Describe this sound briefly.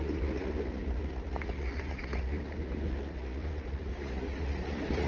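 Steady wind and sea-water noise around an open boat at sea, with a constant low rumble underneath.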